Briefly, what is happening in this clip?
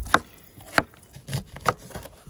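Kitchen knife chopping melon on a plastic cutting mat over a wooden board.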